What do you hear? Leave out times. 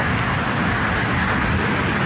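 Steady outdoor background noise with a low rumble, of the kind left by distant urban traffic; no bird calls stand out.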